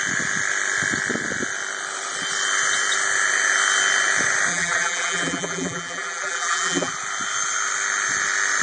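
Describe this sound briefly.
Electric sheep-shearing handpiece running steadily through a sheep's fleece, a constant motor whine whose strength swells and dips as the comb works through the wool. Short low handling sounds come now and then.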